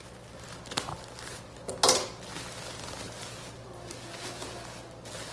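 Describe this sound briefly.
Clear plastic wrapping rustling and crinkling as a new cloth travel bag is handled and pulled out of it.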